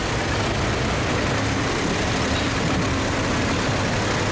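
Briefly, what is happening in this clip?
Vintage tractor engines running steadily.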